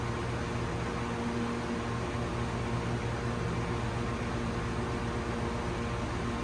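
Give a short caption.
Turbocharged Hyundai Genesis Coupe 3.8 L V6 idling on a chassis dyno: a steady low hum under an even, fan-like rush of noise.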